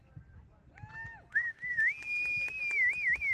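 A spectator's high whoop, then a loud, long whistle that rises slightly and wavers at the end, with hand clapping, cheering a clear show-jumping round.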